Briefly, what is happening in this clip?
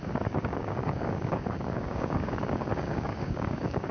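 Raptor 1 electric skateboard's dual belt-driven motors whining and rising in pitch as it accelerates hard from a standstill at full throttle.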